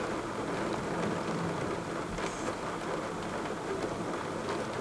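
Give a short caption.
Steady hiss of a heavy downpour during a thunderstorm, with a few sharp clicks of drops striking close by.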